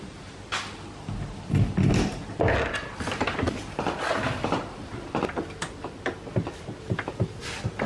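Travel trailer entry door being unlatched and swung open, with a loud clunk a little over one and a half seconds in, then scattered knocks and steps as someone climbs the entry steps into the camper.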